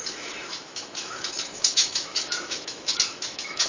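Whippet's claws clicking and tapping on a hardwood floor as the dog moves about, with a couple of faint short whines.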